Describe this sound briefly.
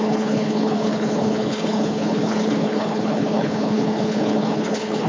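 Steady machine hum with a constant low tone. A couple of faint light clicks come as the toast is handled.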